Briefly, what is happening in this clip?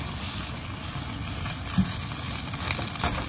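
Egg, ham and cooked rice stir-frying in a nonstick frying pan: a steady sizzle with a spatula scraping and tapping against the pan.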